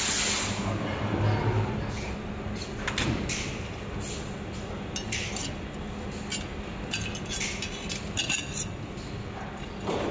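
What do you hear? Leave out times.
Workshop sounds around a robotic laser welding machine: a steady electrical hum.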